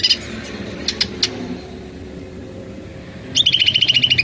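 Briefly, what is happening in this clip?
Male greater green leafbird (cucak ijo) singing: loud phrases of rapid repeated notes running into shrill held whistles.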